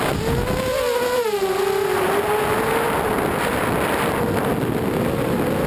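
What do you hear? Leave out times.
FPV drone's electric motors and propellers heard from its onboard camera: a steady whine that wavers up and down in pitch with the throttle, over a rushing of air across the microphone.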